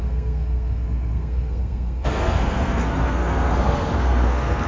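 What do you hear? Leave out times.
City street traffic noise: a steady low rumble.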